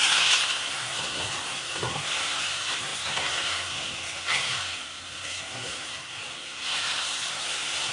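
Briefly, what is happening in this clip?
Chicken and vegetables sizzling in a hot wok just after a splash of water, with a metal spatula scraping and tapping against the pan as they are stirred.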